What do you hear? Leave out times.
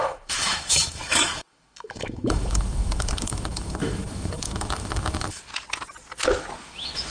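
A string of close-up food-prep sounds: a bagel plunged and turned in thick chocolate sauce with wet dripping, bursts of crisp crunching, and dishes or a tray being set down, with sharp clicks between the cuts.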